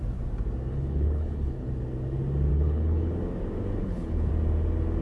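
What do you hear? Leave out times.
Inside the cabin of a Skoda Octavia 3 with the 1.8 TSI turbocharged four-cylinder petrol engine and automatic gearbox, as the car pulls away and accelerates.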